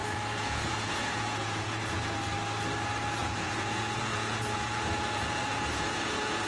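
Tiger 1 tank driving slowly on tarmac: its Maybach V12 petrol engine running with a steady low drone, a steady high whine above it, and the steel tracks clattering.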